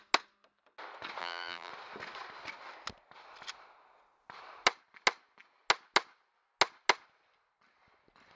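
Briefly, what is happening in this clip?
Glock 21 .45 ACP pistol fired in quick pairs, strings of shots following one another, heard from the shooter's position. Between strings come stretches of rushing noise.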